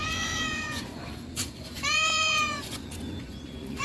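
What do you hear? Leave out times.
A domestic cat meowing repeatedly.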